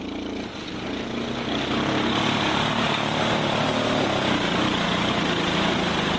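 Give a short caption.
Small engine of a kids' ride-on tractor running steadily under load as it drives through a deep puddle, with water splashing and spraying from the wheels.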